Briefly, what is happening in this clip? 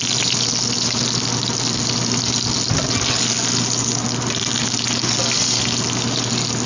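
A5 Japanese wagyu striploin searing in a skillet of rendered beef fat.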